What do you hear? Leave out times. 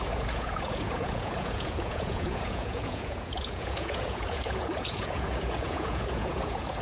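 River current flowing steadily, an even rush of water.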